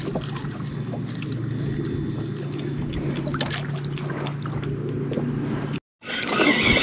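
A boat's motor humming at a low, steady pitch under a haze of noise, with a few light clicks. About six seconds in it cuts off abruptly to a louder rush of noise.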